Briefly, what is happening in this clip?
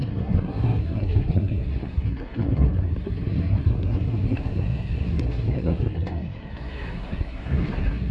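Mountain bike riding along a dirt trail: wind rushing over the camera microphone and tyres rolling on dirt, with frequent short knocks and rattles from the bike over bumps. The rush rises and falls with speed, dipping briefly a couple of times.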